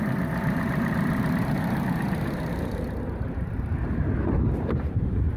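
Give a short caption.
Chevrolet Cruze four-cylinder engine idling steadily, running again after a faulty coil pack was fixed.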